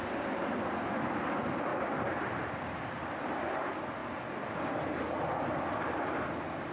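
Jet engines of a Boeing 737 airliner landing and rolling out on the runway: a steady, even rushing noise with no sharp events.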